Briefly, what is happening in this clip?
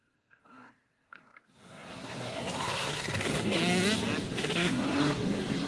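A motocross bike's engine revving hard as the bike rides past close by, its pitch climbing and dropping with the throttle and gear changes.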